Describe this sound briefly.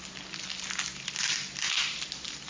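A person eating stewed lamb on the bone: irregular bites and chewing, a string of short wet clicks and snaps at uneven intervals.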